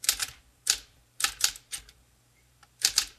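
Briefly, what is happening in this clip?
Smith-Corona typewriter typing.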